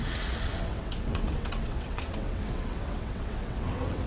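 Computer keyboard typing: scattered, irregular key clicks, with a short hiss in the first second, over a faint steady low hum.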